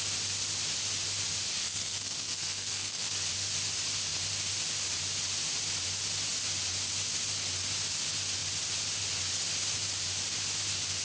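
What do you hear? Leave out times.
Steady loud hiss of an audio recording's noise floor, with a low electrical hum underneath.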